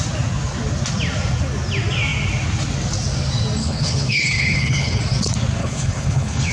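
Four short high-pitched animal calls, each dropping in pitch and then holding briefly, the loudest about four seconds in, over a steady low hum; a sharp click about five seconds in.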